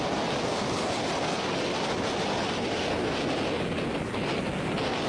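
Patrol boat running fast through open sea: a loud, steady rush of wind buffeting the microphone over the churn of water along the hull and the boat's engine.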